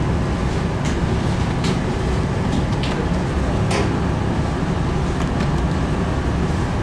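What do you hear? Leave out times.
Steady low rumble of bakery machinery, with a few sharp clicks and knocks.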